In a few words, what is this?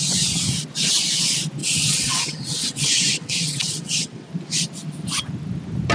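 fishing pole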